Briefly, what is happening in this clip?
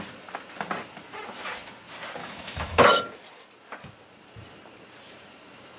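Close handling noise: a quick run of clicks, knocks and clinks as someone settles in right by the microphone.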